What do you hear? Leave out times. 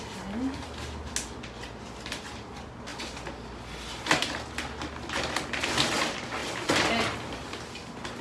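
Scissors snipping through the plastic wrap of a compressed memory foam mattress, with the plastic crinkling in sparse clicks and crackles.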